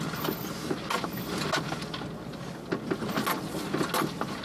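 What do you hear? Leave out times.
A Jeep's engine running low and steady, heard from inside the cab as it crawls over rough rock, with sharp rattles and knocks from the body and loose gear.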